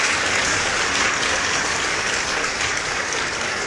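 Many racing pigeons flapping their wings at once as they crowd into the loft: a dense, continuous clatter of wingbeats that eases off slightly toward the end.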